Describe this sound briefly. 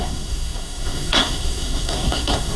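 A handful of light, sharp clicks and taps as a UMB cable plug is pushed into its port on the back of an Ultimaker Material Station and the cable is handled.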